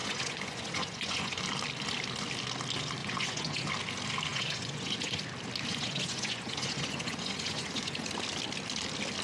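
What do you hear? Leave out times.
Water running steadily from a handheld shower sprayer and splashing onto hair at a shampoo basin, with scattered small clicks and taps.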